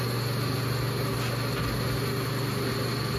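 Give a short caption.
Steady low mechanical hum of ventilation machinery inside a submarine's compartment, with a faint high whine above it and a few faint ticks.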